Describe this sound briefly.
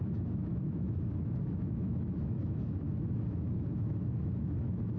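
Boeing 787-9 cabin noise during the landing roll: a steady low roar and rumble as the airliner rolls down the runway, with a few faint clicks.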